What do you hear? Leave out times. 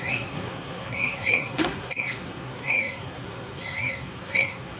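A steel spoon squeaking against a stainless steel pan as it stirs a thick spice masala.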